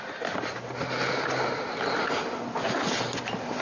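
Plastic door sill trim panel of a Toyota Tacoma being pulled off by hand, its retaining clips letting go. There is rubbing and light rattling of plastic against carpet and the door frame, with a few small clicks and no single loud pop.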